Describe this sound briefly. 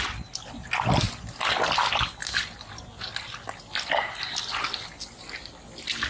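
Hands splashing and squelching in shallow muddy water and mud, in irregular bursts.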